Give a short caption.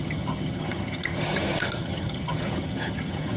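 British Shorthair cat eating small dry chicken treats from a hand, chewing and crunching with irregular crisp crunches in clusters and pauses between.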